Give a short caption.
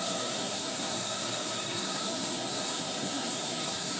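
Steady drone of running machinery: an even hiss with several constant whining tones on top, unchanging throughout.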